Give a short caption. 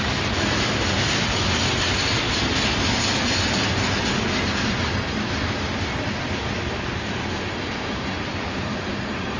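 Freight train cars, open hoppers and covered hoppers, rolling past on steel wheels.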